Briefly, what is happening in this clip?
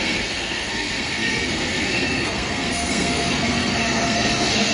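InterCity passenger train passing close by, its coaches rolling over the rails with a dense rumble.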